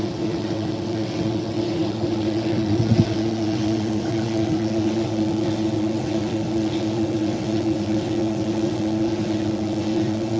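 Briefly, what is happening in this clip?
Beko WTK104121W front-loading washing machine on the intermediate fast spin of its drum clean programme: the drum spinning at steady speed with a constant motor tone.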